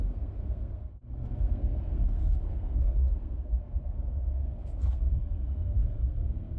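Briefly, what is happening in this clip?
Mercury Grand Marquis heard from inside the cabin while driving.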